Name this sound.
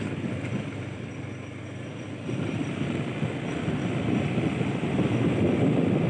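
motorcycle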